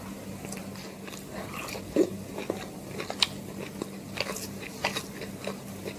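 Close-miked chewing of chicken biryani: soft wet mouth clicks and crunches scattered irregularly, one sharper and louder about two seconds in, over a steady low hum.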